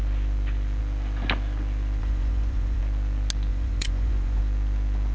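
Two computer mouse clicks about half a second apart, a little past the middle, over a steady electrical mains hum on the recording.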